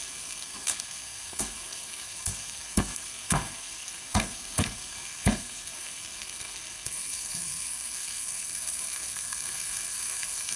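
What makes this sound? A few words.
frozen flower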